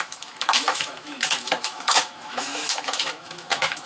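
Close, irregular clicking and crinkling of plastic toy packaging being handled, with a brief rustle in the middle.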